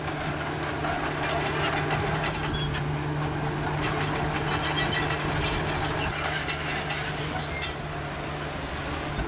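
Komatsu crawler bulldozer's diesel engine running steadily under load as it pushes dirt, with the steel tracks clattering and clanking throughout.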